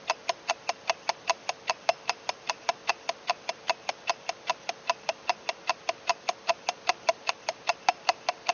Old Pocketwatch Loop
Seamlessly loopable recording using a contactmicrophone on an old pocketwatch.
Ran it through a DBX 586 Vacuum Tube Preamp
chronometer, chronometre, clock, loop, loopable, pocketwatch, tick, ticking, time, watch